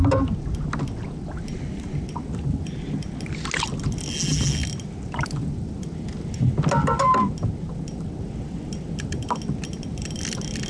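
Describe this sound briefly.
Spinning fishing reel being worked while playing a fish from a plastic kayak.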